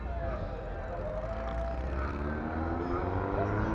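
A motor vehicle's engine running steadily with a low rumble, its pitch rising slowly in the second half as it picks up revs.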